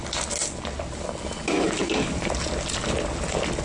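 Stout wort at a rolling boil in an electric urn, bubbling and crackling steadily. About two seconds in there is a brief louder clatter and splash as hop pellets are tipped in from a plastic tub for the late hop addition.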